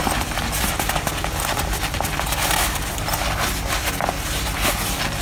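Hands handling a padded polyester fabric pouch: faint rubbing and light scattered taps, with one sharper tap about three and a half seconds in.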